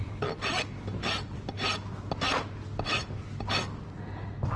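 Fine side of a steel hoof rasp filing a horse's hoof in about eight even scraping strokes, one every half second or so, pausing briefly near four seconds. It is taking the high inside heel down to level the foot.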